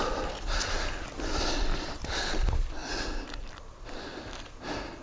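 A person breathing hard in short rhythmic puffs about twice a second, with wind rumbling on the microphone; it fades toward the end.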